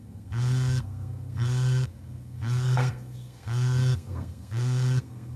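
A mobile phone on vibrate buzzing in five even pulses, each about half a second long and about a second apart: an incoming call.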